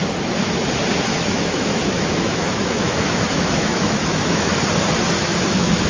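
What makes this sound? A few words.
ocean surf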